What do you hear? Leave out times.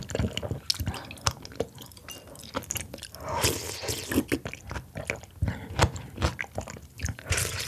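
Close-miked wet chewing and biting of oysters, a dense run of small clicking mouth sounds with brief pauses.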